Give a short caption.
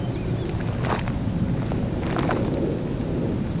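Steady high-pitched insect trill.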